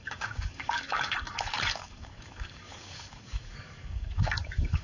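Small wet fish being handled: scattered wet slaps and taps as a fish is set down flapping in a steel plate with a little water, and another is picked up off the dirt. The loudest tap is about two seconds in.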